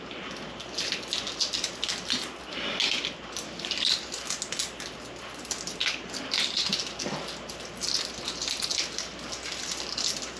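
Shells of hard-boiled chicken eggs being cracked and peeled off by hand: faint, irregular crackling and small clicks as bits of shell break and come away. The shells come off easily.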